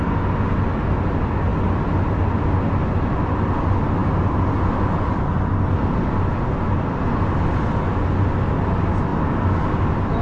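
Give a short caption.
Lorry driving at a steady motorway speed: a steady low engine drone with even tyre and wind noise.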